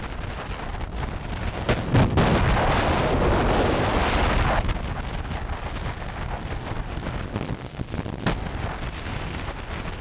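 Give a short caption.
Heavy wind buffeting on the microphone of a vehicle moving at highway speed, with road and engine noise underneath.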